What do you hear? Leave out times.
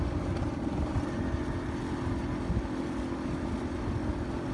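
Motorcycle engine running steadily while riding along, with a low road and wind rumble underneath; its pitch shifts slightly a couple of times.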